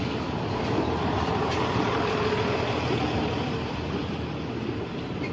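KRDI diesel multiple unit cars rolling slowly past at close range: a steady heavy diesel engine running under the train, with the wheels on the rails. The sound eases off a little toward the end.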